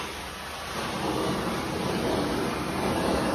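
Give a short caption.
Suction of a carpet-and-tile cleaning extractor rushing through a stainless wand and hard-surface floor tool as it is pulled across wet tile, drawing up the rinse water. A steady hiss that swells and eases with the strokes.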